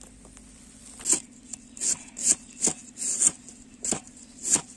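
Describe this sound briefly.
Kitchen knife slicing tomatoes and green chillies over a steel plate: irregular clicks and scrapes as the blade cuts through and meets the metal.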